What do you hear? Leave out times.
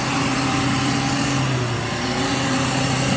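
Jeep-style 4x4's engine running hard as it churns through deep mud, revs rising and falling, with mud and water splashing from the wheels.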